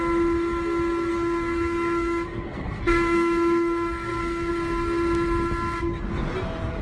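A steam whistle blowing two long blasts on one steady pitch, with a short break about two and a half seconds in; the second blast cuts off about a second before the end.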